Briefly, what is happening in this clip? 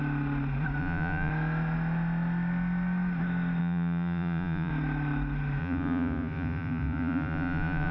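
Motorcycle engine heard from on board the bike.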